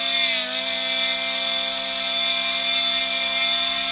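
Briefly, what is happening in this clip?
Unimat lathe's electric motor running steadily with a whine, spinning an oak pen blank.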